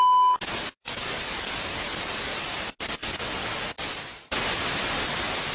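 Colour-bars test tone, a steady high beep for under a second, then TV static hiss. The hiss cuts out briefly a few times and fades down near the end.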